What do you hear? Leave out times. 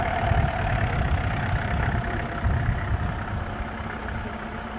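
Cars driving slowly past one after another, engines running and tyres on the road.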